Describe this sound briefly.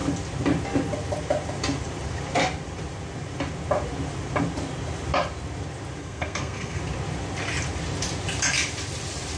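A metal cooking utensil clinks and scrapes against a pan as food is stirred over a gas burner.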